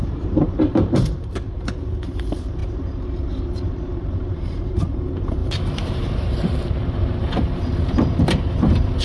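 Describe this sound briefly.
Knocks and clunks from hands working inside a Toyota RAV4 door with its trim panel off, over a steady low hum.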